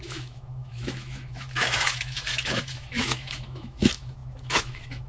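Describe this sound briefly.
Scattered rustling and crunching noises.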